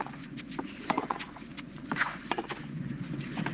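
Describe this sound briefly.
Tennis court sound: irregular sharp knocks of tennis balls being struck and bounced, over a steady low crowd murmur.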